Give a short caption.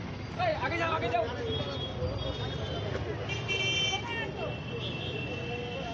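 Busy street with a crowd of men talking and calling out over each other, and road traffic behind.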